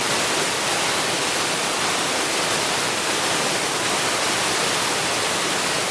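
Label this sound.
waterfall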